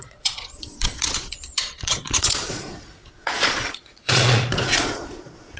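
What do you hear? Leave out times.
Snap-off craft knife trimming self-adhesive vinyl foil at the corner of a wooden stool, with light clicks, taps and crinkles as the foil is cut and pressed down.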